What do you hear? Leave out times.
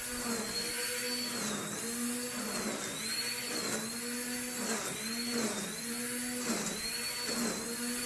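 Black & Decker GrassHog 800 W corded electric string trimmer running, its motor pitch dipping briefly again and again as the line cuts into the grass.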